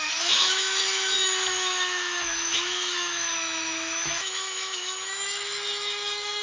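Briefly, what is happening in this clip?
A DeWalt 18V brushless cordless drill whines as it bores into a wooden handle blank, its pitch stepping up and down with the trigger.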